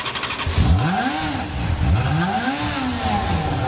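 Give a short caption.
Honda CBR600 inline-four motorcycle engine in a Formula SAE car on a chassis dyno, breathing through a 20 mm intake restrictor. It is blipped up and down several times.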